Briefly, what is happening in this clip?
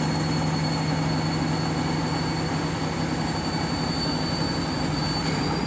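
Front-loading washing machine on its final spin with a half load.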